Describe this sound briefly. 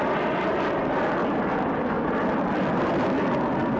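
Jet engine noise of a Thunderbirds F-16 Fighting Falcon flying past, loud and continuous, with a pitch that wavers up and down as the jet passes.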